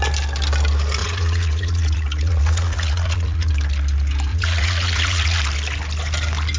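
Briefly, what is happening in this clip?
Ice water poured from a metal pot over a person's head back into a chest-freezer ice bath, splashing and trickling in repeated pours.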